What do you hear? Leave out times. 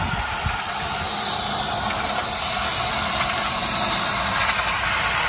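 O gauge model train running along elevated garden track: a steady mechanical whirring and clatter from its motor and wheels on the rails.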